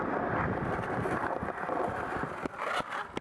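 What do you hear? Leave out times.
Skateboard wheels rolling over paving in a steady close rumble, broken by a few sharp clacks of the board.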